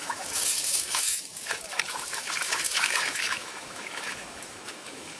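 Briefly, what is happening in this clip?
A steel chain rattling and clinking as it is fed hand over hand down into a small muddy water-filled hole, with water trickling and sloshing in the hole.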